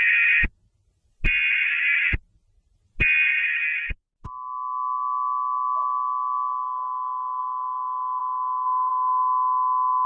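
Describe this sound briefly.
Emergency Alert System test signal: three short buzzy bursts of SAME header data.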